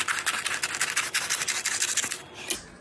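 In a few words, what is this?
scissors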